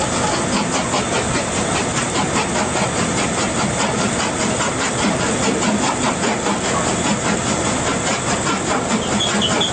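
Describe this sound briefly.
Gold ore milling plant running steadily: hammer mill, belt conveyor and shaker table together make a dense, even mechanical clatter with a hiss of water and slurry.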